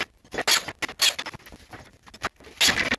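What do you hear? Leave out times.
Small wooden blocks and strips clacking and knocking against each other and the steel tabletop as they are handled, stacked and slid into place: a quick, irregular run of light clicks and knocks.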